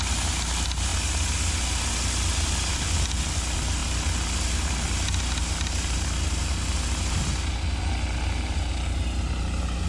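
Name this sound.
pressure washer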